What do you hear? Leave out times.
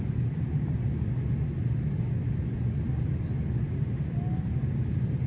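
Airliner cabin noise heard from a window seat during descent: a steady low hum of the jet engines and rushing airflow.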